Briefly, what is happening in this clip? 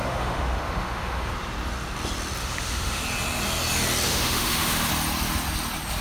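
Road vehicle noise: a steady low rumble.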